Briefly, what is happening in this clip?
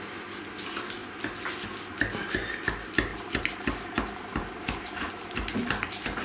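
Knife slicing a cooked porterhouse steak on a wooden cutting board: scattered knocks and scrapes of the blade against the board.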